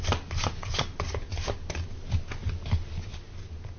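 A deck of Heartspun Tarot cards being shuffled by hand, overhand style: a quick run of soft card slaps and clicks that thins out near the end.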